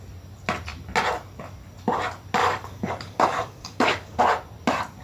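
A spoon scraping across a plate, gathering up the last noodles, in about ten short scrapes over four seconds.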